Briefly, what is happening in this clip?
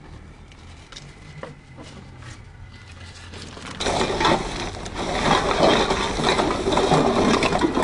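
Empty plastic bottles and woven plastic sacks rustling and crackling as scrap is handled and packed.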